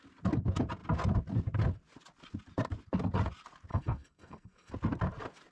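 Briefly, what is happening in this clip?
Irregular clattering, clinks and knocks of hand tools and metal parts as an old Warn ProVantage winch is unbolted and pulled out from the front of a UTV.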